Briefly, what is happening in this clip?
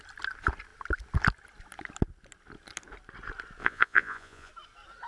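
River water splashing and sloshing as a dense swarm of large fish churns the surface and water laps at a half-submerged camera.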